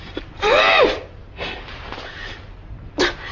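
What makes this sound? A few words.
humming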